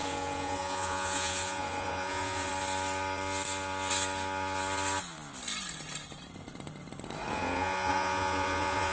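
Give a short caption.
Stihl FR 3001 two-stroke backpack brush cutter running at high revs while its large blade cuts grass and weeds. The revs dip briefly a few times as the throttle is eased.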